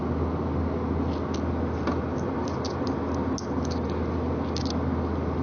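Small round game-piece discs clicking against each other as they are handled and shuffled in the hand: a scattered run of about a dozen light, sharp clicks over a few seconds.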